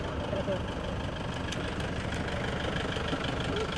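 A pickup truck's engine idling steadily, with several people talking over it.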